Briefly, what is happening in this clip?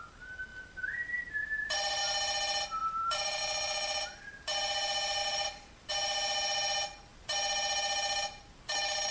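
Someone whistling a wandering tune.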